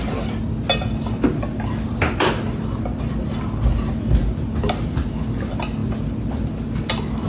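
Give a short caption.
Wire whisk beating thin batter in a stainless steel mixing bowl, with irregular clinks of the whisk against the metal.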